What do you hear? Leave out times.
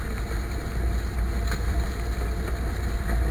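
IMT 539 tractor's three-cylinder diesel engine running steadily under load, pulling a harrow.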